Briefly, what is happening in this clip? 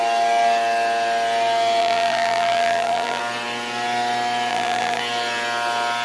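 WEN benchtop thickness planer running under load.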